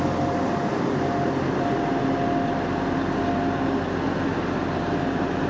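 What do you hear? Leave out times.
Diesel train running loudly at close range, a steady engine sound with a low rumble.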